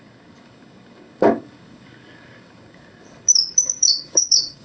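One knock, then near the end a run of short, high-pitched squeaks: a steel ball-screw shaft end being forced into the bore of a tight-fitting metal hub, metal squeaking on metal because the fit is too tight.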